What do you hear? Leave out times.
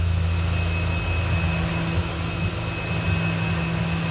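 Tormach PCNC 440 CNC mill spindle running steadily while boring into an aluminium block, a low hum with a hiss on top.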